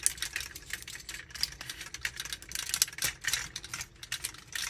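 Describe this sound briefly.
Plastic parts of a Magic Square MS-02 Light of Peace transforming robot figure clicking and rattling in the hands as its joints and panels are folded.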